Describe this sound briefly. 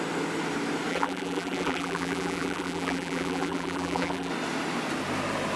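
JCB 3DX backhoe loader's diesel engine running at a steady speed as the machine drives slowly along a rocky track, with a few faint clanks from the machine.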